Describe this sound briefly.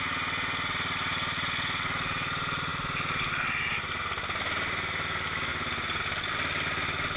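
Cub Cadet XT1 lawn tractor engine running steadily under load as the tractor pushes heavy snow with a front plow blade.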